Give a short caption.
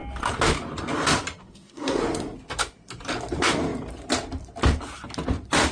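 Irregular plastic clicks and knocks from a Canon PIXMA TR4750i inkjet printer's housing and covers being handled, with softer rustling between them as the orange packing tapes and stickers are pulled off the new printer.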